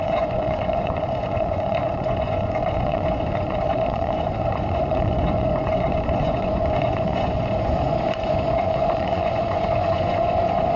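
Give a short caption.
Steady wind rush and road noise on the microphone of a camera riding on a moving bicycle, with a constant whirring hum underneath.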